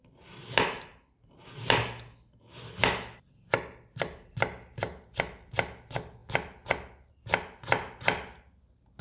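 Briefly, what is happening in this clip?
Chef's knife cutting raw carrot into thin matchsticks on a wooden cutting board.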